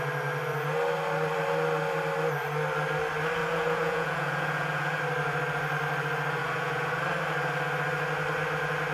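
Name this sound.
drone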